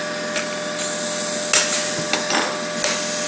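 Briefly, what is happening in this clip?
Dafra DRP760 air-hydraulic blind rivet tool setting 1/4-inch steel blind rivets.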